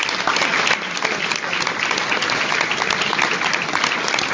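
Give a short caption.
A room full of guests applauding, many hands clapping at once in a dense, steady patter.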